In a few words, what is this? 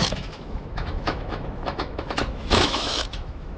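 electric screwdriver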